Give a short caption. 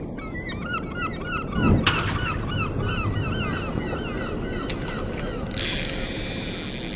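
Seagulls calling over and over in a quick run of short, wavering cries, above a low rumbling background.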